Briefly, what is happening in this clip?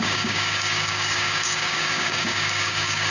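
Metal putty knives scraping, tapping and squishing through wet ceramic clay on a tabletop.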